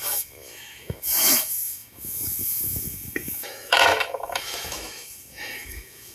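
Handling noise of small rubber slugs being picked up and moved about on a wooden surface: rubbing and scraping, with one sharp knock on the wood about four seconds in.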